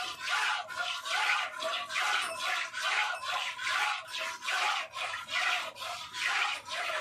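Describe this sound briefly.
A cow licking a calf's coat: quick, repeated rasping strokes of a rough tongue on hair, with short gaps between them.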